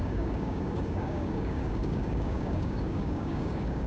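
Cabin noise of a Boeing 737-800 taxiing, its CFM56-7B engines at idle thrust: a steady low rumble.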